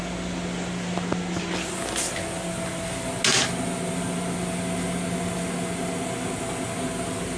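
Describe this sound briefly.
Steady hum of an M7 electric railcar heard inside its small restroom, with three sharp plastic knocks as the toilet lid is handled.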